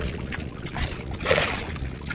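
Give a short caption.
Water sloshing against a small boat's hull.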